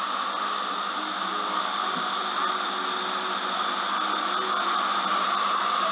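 Steady background hiss with a low electrical hum underneath, unchanging throughout.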